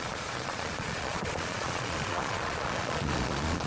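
Wind rushing over the microphone and tyre noise on a wet road from a moving vehicle, with a few sharp ticks, growing louder and heavier toward the end.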